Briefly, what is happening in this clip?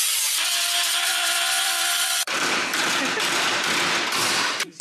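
A cordless power cutting tool buzzing steadily as it cuts away the plastic and sheet metal of a car's rear wheel arch.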